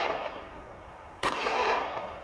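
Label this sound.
pistol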